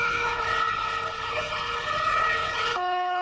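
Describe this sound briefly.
German two-tone fire-service horns (Martinshorn) on passing fire vehicles, each switching back and forth between two notes. One horn sounds first.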